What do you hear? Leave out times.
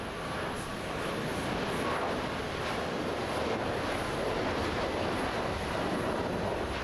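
Boeing 777-300 airliner's jet engines at takeoff power during the takeoff roll and liftoff.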